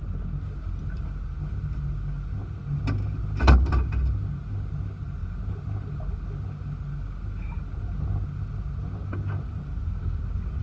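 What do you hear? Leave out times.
Small kicker outboard motor running steadily at trolling speed, a continuous low rumble. A couple of sharp knocks on the boat.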